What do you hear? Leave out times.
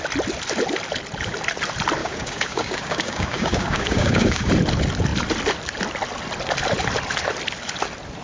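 A hooked trout splashing and thrashing at the water's surface as it is reeled in close.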